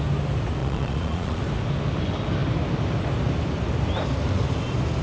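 Steady outdoor background noise with a low rumble, broken only by a few faint short chirps.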